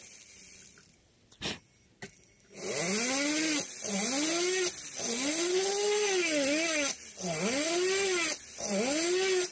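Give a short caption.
Hand-held rotary tool with a small bit drilling small holes into the aluminium wall of a Piaggio Ciao crankcase, to give the filler something to grip.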